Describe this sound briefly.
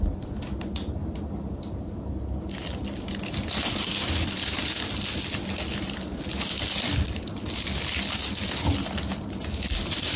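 Plastic Suzuran tape crinkling and rustling in irregular bursts as it is crocheted, with the hook pulling loops of tape through single crochet stitches.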